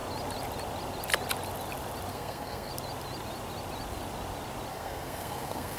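A bird chattering in quick series of short, high chirps over a steady rushing background, with a couple of sharp knocks about one and a half seconds in.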